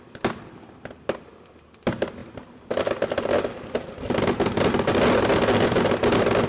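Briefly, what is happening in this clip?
Aerial fireworks show.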